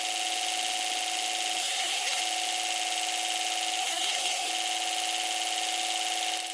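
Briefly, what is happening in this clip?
Electric angle grinder running with a steady whine that changes abruptly several times.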